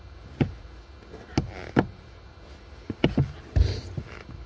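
Scattered faint clicks and knocks from a sneaker working a car's rubber-padded pedal: single sharp taps about half a second, a second and a half and two seconds in, then a quick run of knocks and low thuds a little past three seconds.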